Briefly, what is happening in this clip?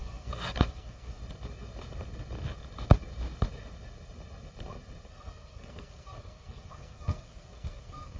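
Fingertip taps on a tablet's touchscreen while typing on the on-screen keyboard.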